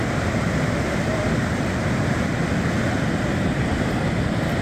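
Loud, steady rush of wind on the microphone mixed with the wash of breaking surf.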